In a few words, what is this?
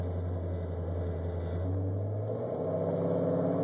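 car engine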